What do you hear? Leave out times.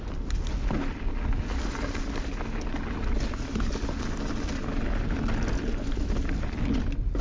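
Giant Trance 29 mountain bike ridden fast down dirt singletrack: a steady rush of wind over the microphone and tyre noise, with frequent sharp knocks and rattles as the bike hits bumps and roots.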